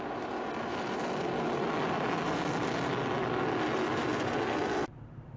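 Exhaust noise of a Long March 11 solid-fuel rocket motor during its ascent, growing louder over the first two seconds and then holding steady. It cuts off suddenly about five seconds in.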